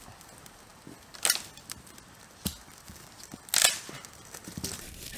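Three sharp crackles or snaps, about a second apart, over a faint steady background. They are typical of dry birch bark and wood crackling as it burns or is handled. The last one is the loudest.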